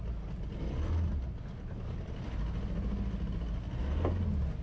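Low, uneven rumble of wind buffeting the microphone on a small open boat at sea, swelling and easing in gusts.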